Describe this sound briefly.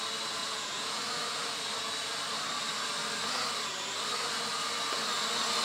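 Small toy camera quadcopter hovering, its four motors and propellers giving a steady whine made of several stacked tones over a hiss, drifting slightly in pitch as it is flown around.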